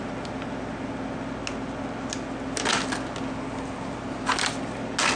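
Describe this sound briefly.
A plastic bag of shelled sunflower seeds crinkling and being shaken out into a glass blender jug, the seeds falling in with scattered small clicks.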